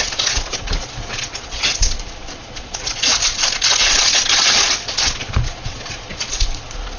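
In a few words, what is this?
foil wrapper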